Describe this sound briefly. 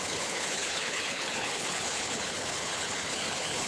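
Norfolk Southern diesel locomotive's air horn sounding a long chord as the lead units pass.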